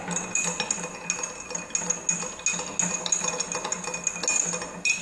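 Metal spoon stirring lemon juice in a glass mug, clinking against the glass in a steady run of light ticks, about three a second.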